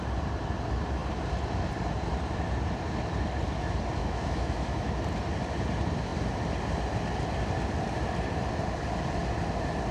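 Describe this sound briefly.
A train rolling past.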